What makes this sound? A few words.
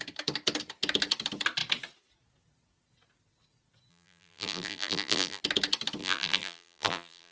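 computer keyboard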